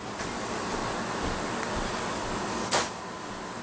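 A steady hiss of background noise, with one sharp click about three seconds in.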